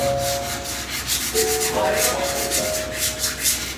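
Chalk pastel rubbed quickly back and forth on paper, a faint, dry scratching made of many short strokes.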